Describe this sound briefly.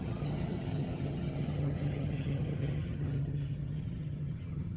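Steady, loud wind rumble on the microphone of a camera mounted on a moving mountain bike.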